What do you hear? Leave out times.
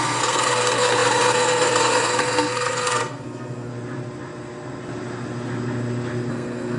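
Vertical bandsaw running, its blade cutting off the excess of a knife's screwed-on handle scale and bolster.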